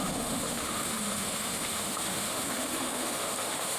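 Crushed stone pouring out of a tipped dump-truck bed, a steady dense clatter of rocks spilling onto the road, with the truck's engine running underneath.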